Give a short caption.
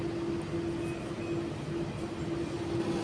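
Auckland AM-class electric train humming steadily while stopped at a platform.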